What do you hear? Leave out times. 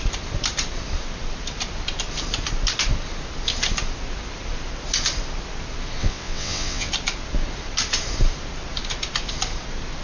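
Typing on a computer keyboard: irregular key clicks in quick runs with short pauses between them.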